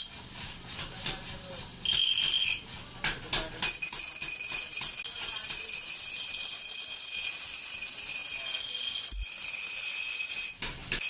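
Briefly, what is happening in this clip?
Forged steel axe heads ground on a large motor-driven grinding wheel.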